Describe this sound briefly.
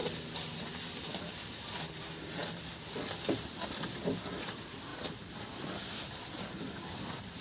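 Cows tearing and chewing fresh-cut grass at a feed trough: a run of irregular crunching and rustling clicks over a steady high hiss.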